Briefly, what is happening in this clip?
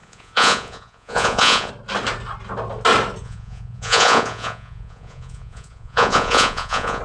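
Clacks and rattles of a plastic shower door's metal frame being handled and fitted by hand at its bottom rail.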